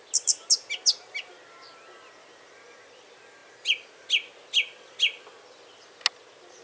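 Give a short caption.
Songbirds singing in a dawn chorus.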